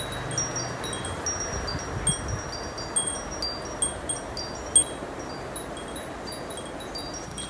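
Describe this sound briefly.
Metal-tube wind chime ringing with many light, irregular strikes of high tones over a steady hiss.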